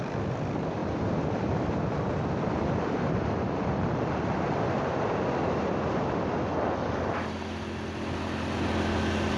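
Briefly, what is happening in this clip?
Wind buffeting the microphone on a moving motorcycle, over the motorcycle's engine running.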